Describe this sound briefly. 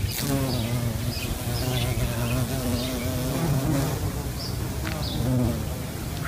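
Eastern carpenter bee buzzing in flight close to the microphone.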